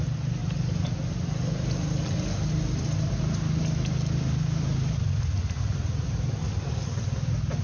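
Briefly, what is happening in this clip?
Steady low rumble of a running engine, with a constant hiss over it and a few faint clicks.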